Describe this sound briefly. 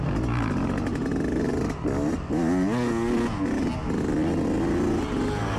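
Yamaha YZ125X two-stroke dirt bike engine ridden hard, its pitch rising and falling over and over as the throttle is opened and closed.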